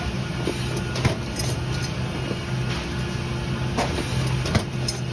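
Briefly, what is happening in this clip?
Factory stacking machine running with a steady low machine hum, broken by several sharp clacks from its mechanism as the carton stacks are moved.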